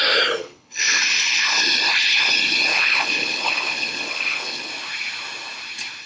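A person blowing steadily through a bendy plastic drinking straw to keep a ping pong ball floating on the air jet. A short puff of breath comes first, then a long breathy hiss with a faint whistling edge starts about half a second in and slowly fades as the breath runs out.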